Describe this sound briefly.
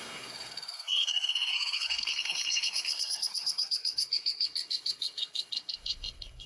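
Several birds singing in turn.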